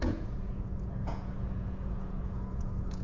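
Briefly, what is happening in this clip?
Fish frying in hot oil, a steady sizzle over a low hum.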